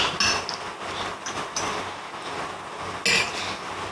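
Glass bowl and serving spoon being handled on a wooden cutting board: a few light clinks near the start and one sharper knock a little after three seconds in.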